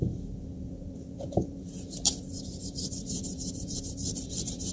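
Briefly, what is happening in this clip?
Small wire brush scrubbing a bicycle dynamo's rotor magnet and shaft, which are wet with cleaning liquid.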